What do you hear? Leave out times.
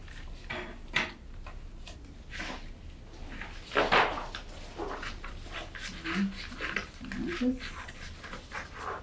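Sheets of coloured paper being handled and cut with scissors: irregular rustles, crinkles and short snips.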